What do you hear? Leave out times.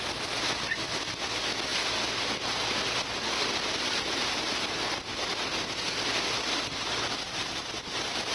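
Steady drone of a passenger motor ship's engine, with wind noise on the microphone and rushing seawater.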